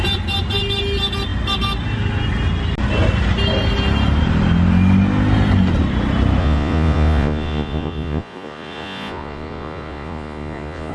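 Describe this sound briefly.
Auto-rickshaw ride through city traffic.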